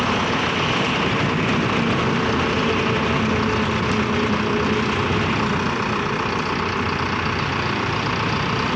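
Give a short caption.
Manitou Ranger backhoe loader's diesel engine running steadily, its sound swelling and easing as the hydraulics hold and shift the machine on its bucket and stabilisers.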